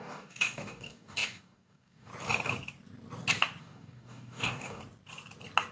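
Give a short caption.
A small knife shaving slices off a bar of hard Lux soap.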